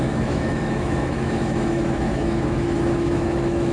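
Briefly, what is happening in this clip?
Heavy lifting machinery running steadily during a bridge-gantry beam lift.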